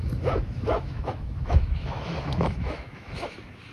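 Nylon rope being pulled hand over hand through a tree saver strap around a tree trunk, a quick zip with each pull, about two or three a second, fading near the end.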